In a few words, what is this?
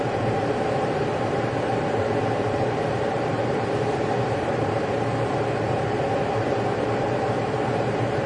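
fan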